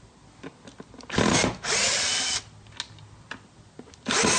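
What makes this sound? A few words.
cordless screwdriver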